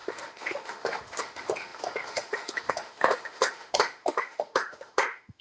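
Scattered applause from a small audience, the individual hand claps distinct and irregular, several a second; it cuts off suddenly at the end.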